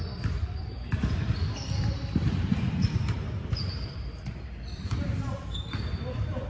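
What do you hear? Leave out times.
Basketball game on a hardwood gym floor: the ball dribbling and bouncing, brief high sneaker squeaks, and players' voices calling out, all echoing in a large hall.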